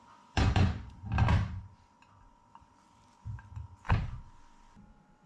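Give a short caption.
Thuds and knocks of kitchenware being set down on a stainless steel worktop.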